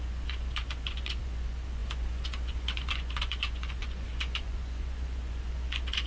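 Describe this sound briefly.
Typing on a computer keyboard.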